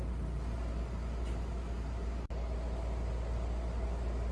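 Seibu Tamako Line commuter train running along the track: a steady low rumble with running noise and a faint steady whine. It cuts out for an instant about halfway through.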